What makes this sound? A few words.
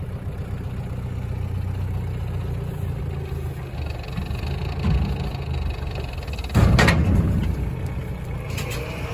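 tractor engine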